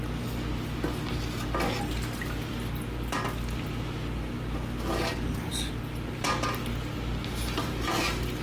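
A ladle knocking and scraping in a large aluminium stockpot as birria broth is ladled into a ceramic bowl: about five scattered clinks and knocks over a steady low hum.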